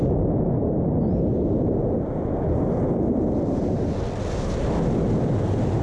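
Wind buffeting the camera's microphone while descending under a parachute canopy: a loud, steady, low rush of air with no let-up.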